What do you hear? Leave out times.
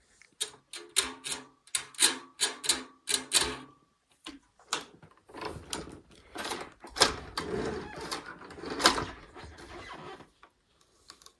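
Clicks, knocks and rattles from a Hoover Concept One U333 upright vacuum being handled and pushed over carpet, with no steady motor sound: a quick run of clicks.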